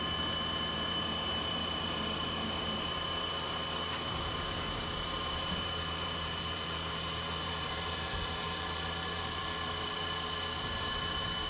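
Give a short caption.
Rebel Max CNC vertical mill running a program.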